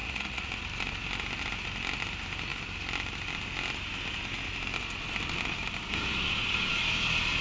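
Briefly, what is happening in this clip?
Side-by-side utility vehicle's engine running steadily as it drives along a gravel track, heard from the driver's seat.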